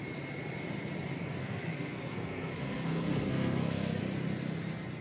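A motor vehicle passing by, its engine and tyre noise growing louder to a peak a little past the middle and then fading, over a steady outdoor background.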